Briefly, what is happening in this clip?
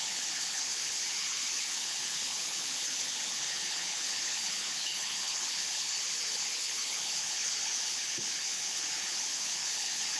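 Large vertical sawmill band saw running and ripping a wide wooden slab, a steady, loud, even rushing noise with no pauses.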